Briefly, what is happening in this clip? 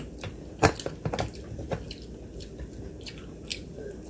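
A person chewing and eating close to the microphone: irregular wet mouth clicks and small crunches.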